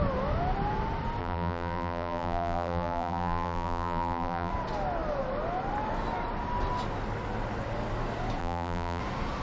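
Emergency-vehicle sirens wailing, at least two overlapping, one sweeping down and back up about every two and a half seconds, over a steady background rumble.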